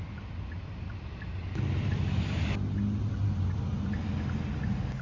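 Road noise heard inside a moving car: a steady low rumble of engine and tyres. It grows louder about two seconds in, with a brief rush of noise lasting about a second.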